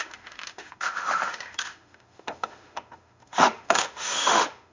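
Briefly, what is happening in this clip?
Cordless power driver backing out the cover screws on a Stihl BR800 backpack blower in short runs.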